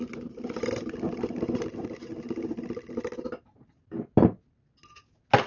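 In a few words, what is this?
cutlery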